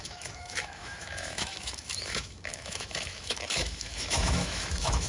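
Rustling and scuffling with light clicks as a puppy scrabbles in dry leaves behind a wooden fence. From about four seconds in come heavier, low-pitched bumps and rubbing as an arm is pushed through the gap between the fence rails.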